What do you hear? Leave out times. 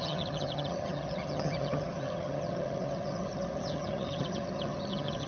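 Motorboat engine running steadily, the net fishermen's boat driving fish toward their nets. Small birds chirp over it, and there are a few sharp knocks.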